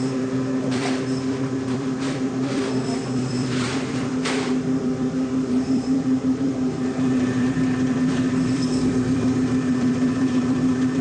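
Steady hum of processing-plant machinery at one fixed pitch, with several hard knocks and clanks in the first half as frozen whole salmon are pulled off stainless-steel rack trays and loaded into a plastic crate.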